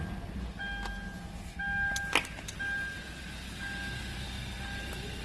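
2013 Hyundai ix35's 2.0-litre engine dropping back from a rev and then idling steadily, in an engine test that the seller calls good. A dashboard warning chime beeps about once a second throughout, and there is one sharp click about two seconds in.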